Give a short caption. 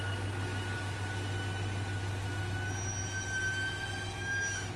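Tosa Kuroshio Railway 9640 series diesel railcar pulling into a station, its diesel engine humming steadily.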